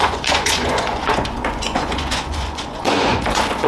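A string of sharp cracks and pops at irregular intervals, with one louder crack about three seconds in.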